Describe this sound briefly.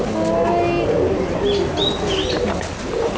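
Birds calling.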